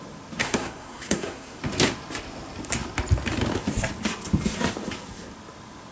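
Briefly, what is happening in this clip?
Irregular clicks, knocks and rustles from someone walking on a wooden floor and handling the recording device.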